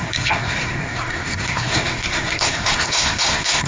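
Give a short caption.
A spoon rubbing and scraping against a wire-mesh sieve, pressing a flour-and-water slurry through it in faint, irregular strokes.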